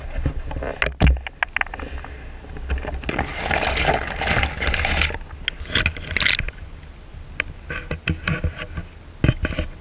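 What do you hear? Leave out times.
Handling noise of a GoPro camera moved about underwater: irregular clicks and knocks.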